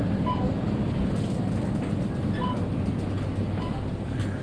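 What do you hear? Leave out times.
Busy supermarket ambience: a steady low hum from open refrigerated display cases under a murmur of shoppers' voices.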